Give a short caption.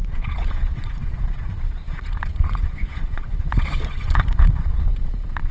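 Muffled water sloshing and rustling as a dog wades at a river's edge and walks out onto a pebbly bank, heard through a waterproof camera housing strapped to its back, with a steady low rumble throughout.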